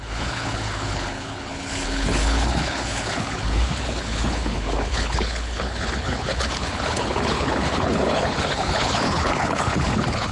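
A Jeep driving slowly up a loose, rocky dirt trail: the engine runs under a heavy low rumble of wind on the microphone, with scattered knocks and crunches from the tyres over rock late on.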